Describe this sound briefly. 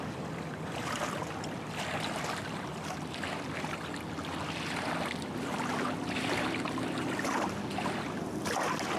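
Small wavelets lapping and splashing at the water's edge, with wind on the microphone.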